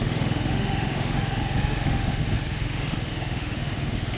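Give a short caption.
Single-cylinder Honda motorcycle engine running steadily while the bike is ridden, heard close up from the rider's seat, with a fast, even low pulsing throughout.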